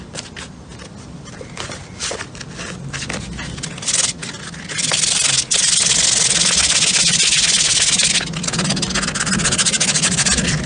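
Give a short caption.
Sharp clicks and knocks of plastic trim and clips as a shift surround is pried out with a plastic trim removal tool.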